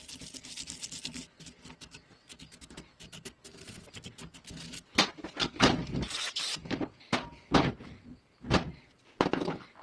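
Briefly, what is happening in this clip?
Aerosol spray can hissing in a few bursts over a cast-iron lever-type shock absorber held in a bench vise.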